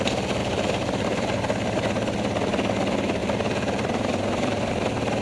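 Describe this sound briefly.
Dirt bike engine running steadily while riding a rough trail, heard from the bike carrying the camera.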